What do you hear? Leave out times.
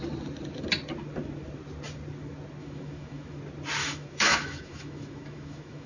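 A few clicks and knocks of glass and metal.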